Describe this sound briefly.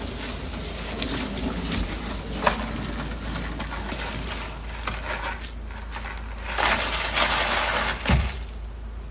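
Plastic snow shovel scraping and pushing wet slush across wooden decking in irregular strokes, with a few sharp knocks.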